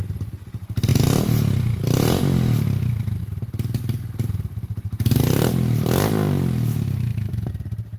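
A 2020 Honda Grom's 125 cc single-cylinder four-stroke engine is blipped several times through an aftermarket carbon-fibre slip-on exhaust. The pitch rises and falls with each rev, and between revs and near the end the engine settles back to idle.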